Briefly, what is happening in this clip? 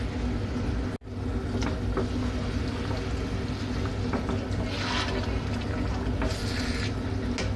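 Hot water poured into a steel pan of chicken and fried masala.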